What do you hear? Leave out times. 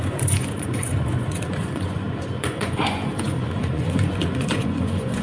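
Fingernails picking and scratching at the plastic shrink-wrap on a stack of children's books, making scattered small clicks and crinkles.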